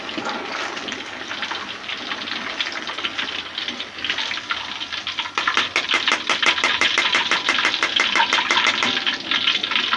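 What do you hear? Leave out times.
Hot oil in a wok sizzling and crackling as deep-fried tofu is lifted out with a wire-mesh strainer.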